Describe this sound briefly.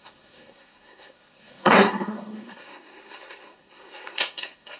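Metal tools, an angle grinder among them, being handled and set down on a steel-plate welding table.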